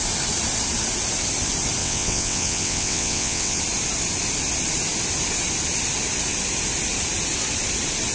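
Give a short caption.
Large waterfall in heavy flow: a steady rush of falling water, with a strong hiss of spray over a low rumble.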